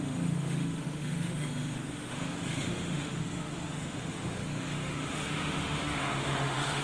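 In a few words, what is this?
RC car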